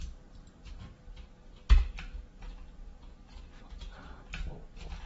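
Sparse, faint computer keyboard keystrokes, with one louder key press about two seconds in.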